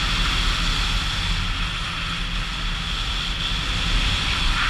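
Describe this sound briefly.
Motorcycle riding uphill, its engine running steadily under way with wind rushing over the camera microphone.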